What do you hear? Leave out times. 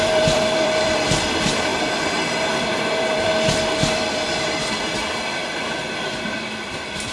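Passenger coaches rolling past on the rails, the wheels clicking over the rail joints.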